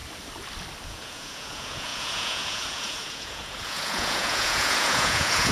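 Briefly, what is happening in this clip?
Sea surf washing against the shore.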